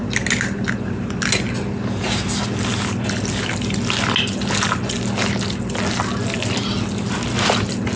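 Hands cracking eggs into moist cornbread dressing and squishing the mixture together in a foil pan: faint crunching and squelching with a few sharp clicks, the sharpest right at the start and about four seconds in.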